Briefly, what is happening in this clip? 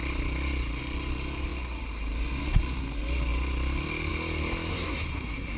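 Dirt bike engine running and revving up and down as the bike picks its way along a rough trail, with a few sharp knocks and clatter from the bike over bumps.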